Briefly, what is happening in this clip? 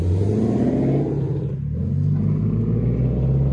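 Turbocharged Nissan Sentra SE-R's four-cylinder engine with a cat-back exhaust, heard from the cabin. It drops back to a quieter cruise.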